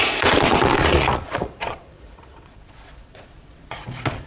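A sheet of watercolour paper being torn out of a pad: a crackly rip lasting about a second and a half. It is followed by quiet handling, with a soft knock near the end.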